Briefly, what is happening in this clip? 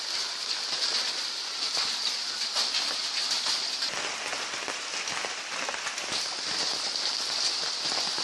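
Rain falling steadily: a dense hiss with many separate drop hits ticking through it.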